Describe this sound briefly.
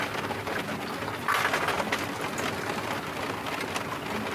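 Doves cooing softly, with a few sharp knocks.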